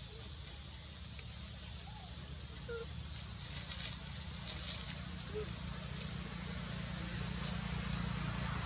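Forest insects buzzing in one steady, very high-pitched tone, over a low rumble, with a few faint short chirps.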